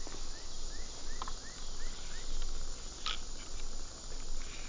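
Steady, high-pitched insect chorus of crickets. In the first half there is a run of about eight short rising chirps, and two or three sharp clicks come as the crossbow is handled.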